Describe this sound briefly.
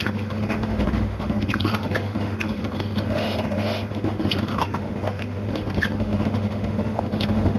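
Close-miked mouth sounds of eating by hand: chewing and crunching crispy fried fish and rice, with many small crackly clicks and the wet squish of fingers working the food.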